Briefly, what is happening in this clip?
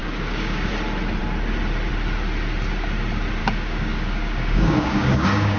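Honda Civic engine with newly fitted stainless-steel exhaust headers running, heard from inside the cabin: it idles steadily.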